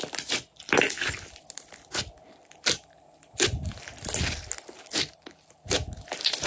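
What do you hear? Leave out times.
A large mound of glossy slime being squeezed and folded by hand. It gives irregular wet pops and crackles, at times in quick clusters.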